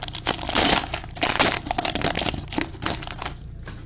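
Cellophane wrapper of a Panini Prizm football cello pack crinkling and tearing as it is pulled open by hand, with two loud rustles around one and one and a half seconds in, then lighter crackles.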